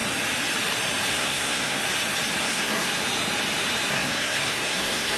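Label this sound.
vacuum cleaner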